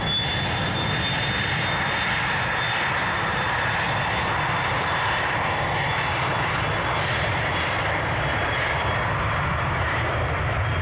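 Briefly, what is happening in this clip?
Twin Pratt & Whitney Canada PW545 turbofans of a Cessna Citation 560XL spooling up for takeoff. A steady jet rush.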